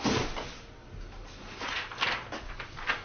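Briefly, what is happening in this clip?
A few short knocks, crinkles and scrapes of trading-card packs and boxes being handled.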